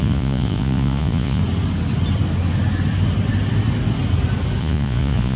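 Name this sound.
background noise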